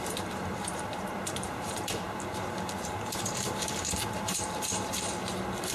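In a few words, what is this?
vacuum flange clamp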